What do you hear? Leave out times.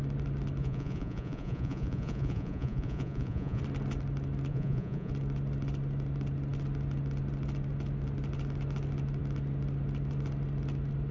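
Car driving at a steady highway speed: a steady low drone of engine and road noise over an even rush of tyre noise.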